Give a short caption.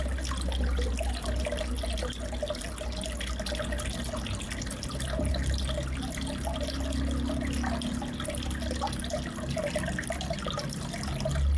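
Steady trickling and bubbling of aquarium water, with a low hum underneath that swells now and then.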